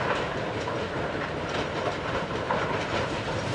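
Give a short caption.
Mobile rock crusher running with rock clattering through it, over the diesel engines of working excavators; many short clacks of rock on steel.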